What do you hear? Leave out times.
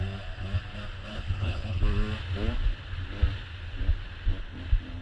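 Enduro motorcycle engine being ridden on a rough dirt trail, its pitch rising and falling quickly as the throttle is opened and closed, with low thumps now and then.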